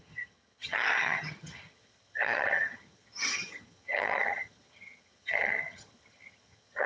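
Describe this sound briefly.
A woman breathing hard from exertion.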